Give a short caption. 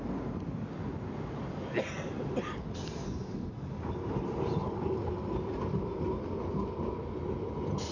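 Vintage A31-class tram no. 331 standing at a stop.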